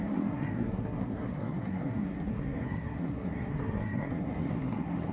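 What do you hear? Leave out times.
Tokaido Shinkansen 700 series train running at speed, heard from inside a passenger car: a steady, continuous rumble with a faint high whine held on one pitch.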